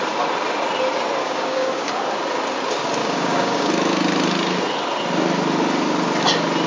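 Steady outdoor street hum of traffic, with a small engine running close by from about three seconds in.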